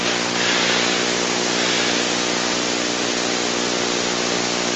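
Steady hiss with a low electrical hum underneath. No kicks striking the pad stand out.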